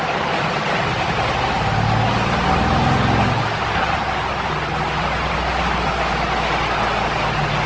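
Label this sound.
car engine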